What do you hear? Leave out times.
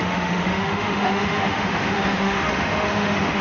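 Diesel engines of Massey Ferguson tractors running steadily while pulling a cultivator through soil, a constant engine note with noise over it.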